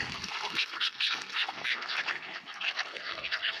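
Mute swans feeding at the water's surface: a run of short, noisy splashes and bill snaps, several a second, as they dabble and grab at bread.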